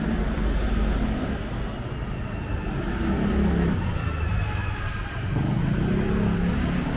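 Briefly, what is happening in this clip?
Road traffic: a steady low rumble of vehicles, swelling louder a few times as cars pass.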